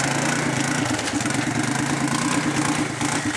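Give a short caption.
ATV engine running steadily as the quad is ridden over a gravel river bar, its note wavering and dipping several times as the throttle eases and picks up.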